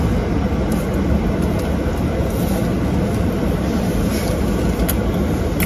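Steady low rumble of a car, heard from inside the cabin, with a short vocal sound from the person eating right at the start.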